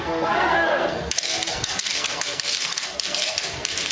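Kendo children's bamboo shinai swords clacking against each other and on armour in a rapid, overlapping flurry of sharp strikes, starting about a second in. Just before the strikes begin there are loud shouts.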